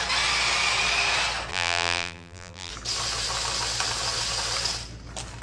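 Small geared electric motors on a tracked robot whirring as it tilts its arm. There are two runs of about two seconds each with a short pause between them, and the second carries a steady high whine.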